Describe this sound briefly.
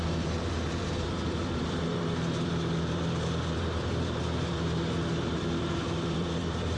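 Toro Groundsmaster 7210 zero-turn mower running steadily, its diesel engine and 62-inch rotary deck going together, with the engine note wavering slightly.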